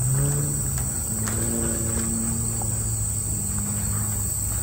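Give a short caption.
Steady high-pitched chirring of insects.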